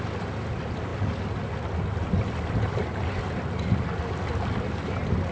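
Steady outdoor wash of wind and sea water along the shore, even throughout with no single event standing out.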